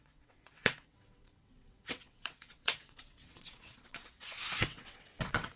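Handling of an eyeshadow palette: several sharp clicks and taps, then a brief scraping rustle about four and a half seconds in.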